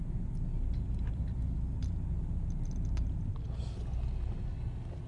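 Fishing boat's engine running with a steady low rumble, with light clicks of fishing tackle being handled over it.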